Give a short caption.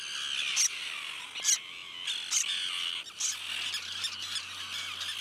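A nesting colony of common terns calling: short, harsh, repeated calls from many birds.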